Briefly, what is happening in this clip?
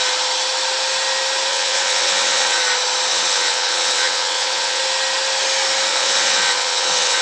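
Power sanding disc running steadily with a high motor whine, abrading a piece of sonokeling root wood held against it; the whine dips slightly in pitch now and then over a constant gritty hiss.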